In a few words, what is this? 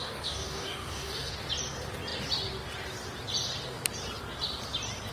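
bird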